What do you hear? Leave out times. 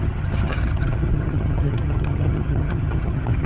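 Wind rushing over the camera microphone during a parachute canopy descent, a steady low rumble with scattered sharp ticks.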